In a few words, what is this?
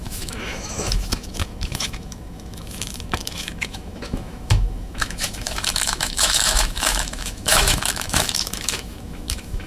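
card pack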